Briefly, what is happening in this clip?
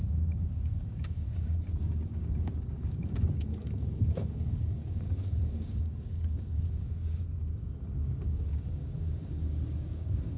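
Road noise inside a moving car's cabin.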